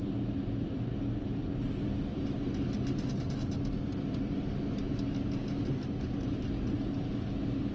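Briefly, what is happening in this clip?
Steady drone inside the cockpit of a Hawker 800XP business jet taxiing with its turbofan engines at idle and the APU still running.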